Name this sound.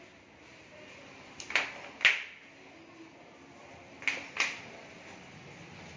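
stair impacts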